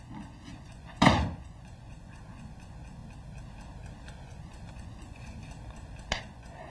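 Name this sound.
traffic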